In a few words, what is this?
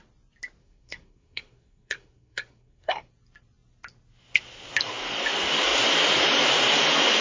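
water tap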